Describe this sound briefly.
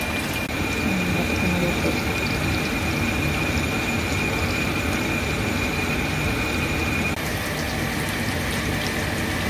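Battered pieces of fish fillet sizzling and crackling in hot oil in a wok, a steady frying hiss peppered with small pops. A faint steady high whine runs underneath.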